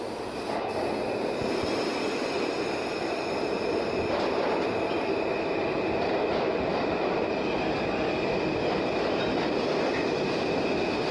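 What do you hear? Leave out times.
New York City subway train moving along a station platform: a steady, loud rumble of wheels on rails with a high squeal from the wheels held throughout.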